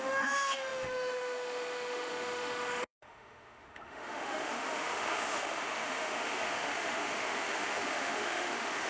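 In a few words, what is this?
vacuum cleaner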